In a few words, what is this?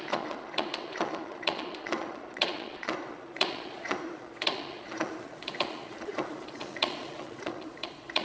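film projector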